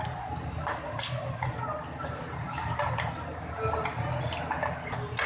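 A spatula stirring a thick frying masala in a steel pan, scraping and clicking against the metal over a steady low hiss, with a few sharp knocks on the pan near the end.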